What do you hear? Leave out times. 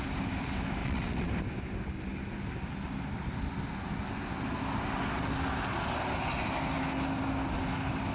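New Holland CX6080 combine harvester running while harvesting grain.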